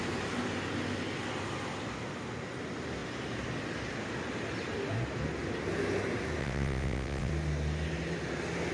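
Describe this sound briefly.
Heavy diesel truck engine pulling uphill under load with a steady low drone.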